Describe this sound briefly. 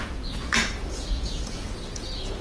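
Scattered clicks, taps and knocks of hands working on a small amplifier board: a screwdriver turning its screw terminals, and loose speaker wires and a DC power plug being handled.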